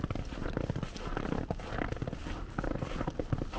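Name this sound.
footsteps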